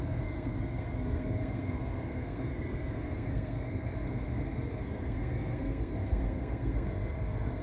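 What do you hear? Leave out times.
Passenger train heard from inside the carriage: a steady low rumble with a constant hum over it.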